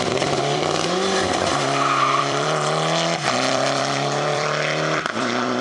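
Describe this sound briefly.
Mitsubishi Lancer Evolution IX rally car's turbocharged four-cylinder engine at full throttle. It passes close with a dense rush of engine and tyre noise.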